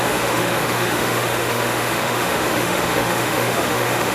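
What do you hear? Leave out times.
A film projector running: a steady mechanical whir over a low hum.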